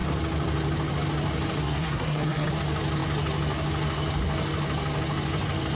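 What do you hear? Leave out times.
Diesel engines running steadily.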